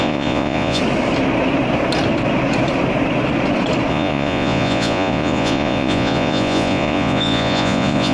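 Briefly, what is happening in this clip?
Light clicks and taps of metal motorcycle transmission parts being handled and fitted, scattered throughout.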